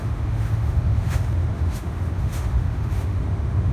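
Steady low outdoor background rumble with a few faint, light ticks.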